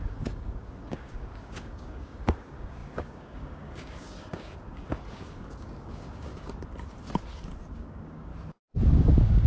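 Footsteps on a dirt forest trail with leaf litter: irregular scuffs and crunches of walking uphill, over a low steady rumble. The sound drops out abruptly for a moment shortly before the end.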